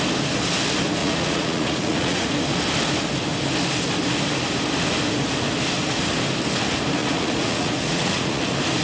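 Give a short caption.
Volcanic fumarole of La Soufrière's South Crater venting gas and steam under pressure, a continuous deafening rush like the turbines of a jet engine.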